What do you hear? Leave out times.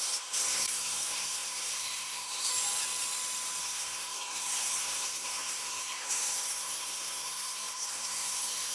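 Scattered clicks and taps of hand tools on a wooden workbench.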